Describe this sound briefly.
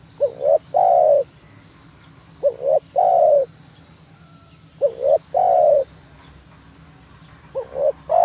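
Spotted dove (tekukur) cooing.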